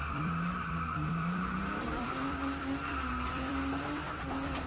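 Car drifting, heard from inside the cabin: the tyres squeal in a steady screech while the engine revs climb over the first couple of seconds and then hold high.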